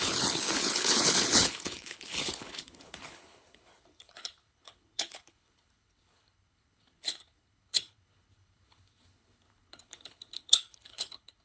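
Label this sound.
plastic packaging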